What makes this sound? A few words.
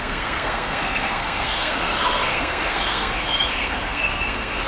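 birds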